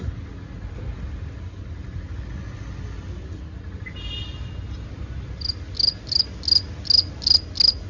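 Steady low rumble of street traffic. In the last three seconds, a loud high-pitched chirping beep repeats a little under three times a second.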